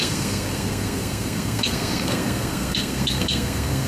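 Quorion QTouch 10 touchscreen POS terminal giving short, high key-press beeps as on-screen buttons are tapped, about six in all, with three in quick succession past the three-second mark.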